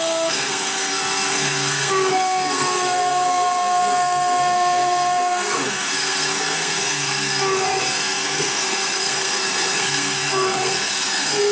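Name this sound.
CNC mill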